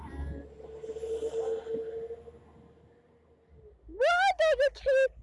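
Diesel passenger train pulling away past a station platform: a low rumble with a steady hum that fades out over about three seconds. From about four seconds in, a child's loud, high-pitched vocalizing takes over.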